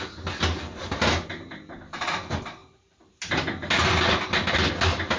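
Metal wire oven rack rattling and clanking against the oven's side supports as it is shifted down a rung, with a quick run of knocks, a brief break about three seconds in, then more clattering.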